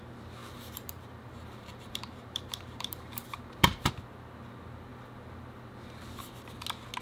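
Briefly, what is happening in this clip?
Razer Basilisk Ultimate wireless gaming mouse being clicked for a sound test: an uneven series of sharp clicks.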